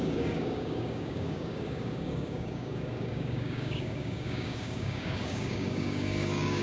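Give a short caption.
Road traffic passing close by: motorcycles going past one after another, with engine and tyre noise.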